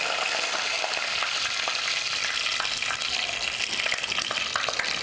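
Fresh curry leaves sizzling and crackling in hot oil, with fenugreek seeds already fried in it: the tempering stage of a South Indian curry. A steady hiss full of small pops.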